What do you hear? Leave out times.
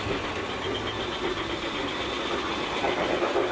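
G-scale model steam locomotives running on track, their wheels rolling on the rails while their onboard sound units play steam chuffing and hiss.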